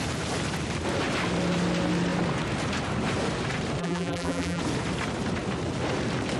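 Heavy rain and wind: a loud, dense, steady noise, with a brief low steady tone about one and a half seconds in.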